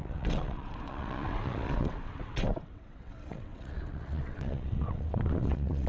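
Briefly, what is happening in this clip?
BMX bike riding on asphalt: tyres rolling and wind rushing over the action camera's microphone in a steady low rumble, with a few sharp clicks and knocks from the bike.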